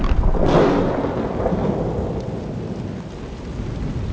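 Thunderclap with a crack about half a second in, followed by a deep rolling rumble that slowly fades and builds again near the end, over steady rain.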